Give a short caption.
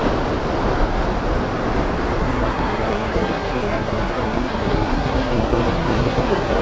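Pacific surf breaking and washing up the beach under a pier: a steady rushing noise from the waves, with some wind on the microphone.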